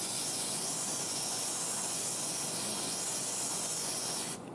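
Aerosol can of brake parts cleaner spraying through its straw nozzle: one steady hiss that cuts off suddenly near the end.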